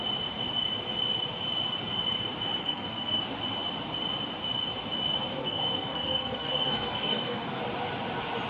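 A train running past, a steady rumbling rush of noise with a thin high whine held over it that stops about a second before the end.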